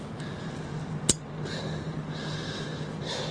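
A man's audible breaths over a steady low hum, with one sharp click about a second in.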